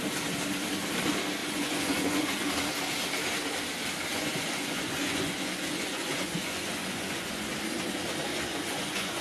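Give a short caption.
Märklin model trains running on metal track: a steady rattle of wheels over the rails with a motor hum underneath.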